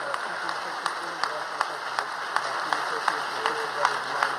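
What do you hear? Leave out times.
Large audience giving a standing ovation.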